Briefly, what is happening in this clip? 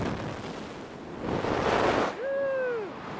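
Steady rush of wind over the microphone of a skydiving camera.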